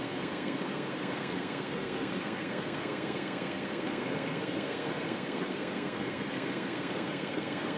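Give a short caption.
Steady engine and road noise inside the cab of a military vehicle as it drives, with a faint steady high whine.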